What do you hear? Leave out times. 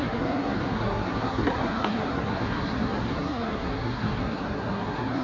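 Steady road traffic noise, an even rumble and hiss of passing vehicles with no single event standing out.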